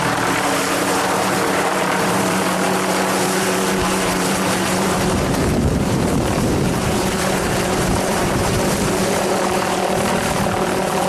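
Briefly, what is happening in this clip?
Helicopter hovering close by with a sling load, a steady turbine and rotor sound with a whine of several steady tones.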